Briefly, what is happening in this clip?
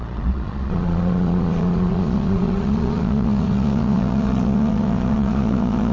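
Car engine accelerating, heard from inside the cabin.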